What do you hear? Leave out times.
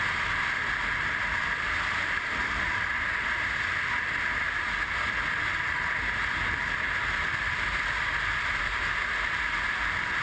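Steady rush of freefall wind over the camera's microphone during a skydive: an even noise that holds at one level throughout.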